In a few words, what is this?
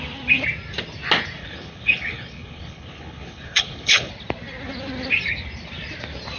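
bird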